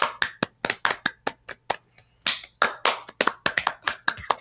Sound effects > Human sounds and actions
Clapping (2 people) Original
clapping-sounds, clappingsounds, clapping, claps, clap, hand-clapping, applause